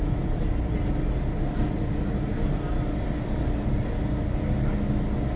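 Cabin noise of an MTR M-Train electric multiple unit under way: a steady rumble of wheels and running gear with a low, even motor hum.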